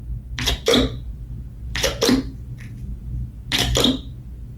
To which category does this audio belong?
Sound effects > Objects / House appliances